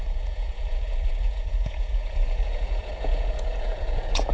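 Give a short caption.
Underwater sound picked up through a GoPro's waterproof housing: a low rumble of water moving past the camera with a faint steady hum, broken by scattered sharp clicks and knocks.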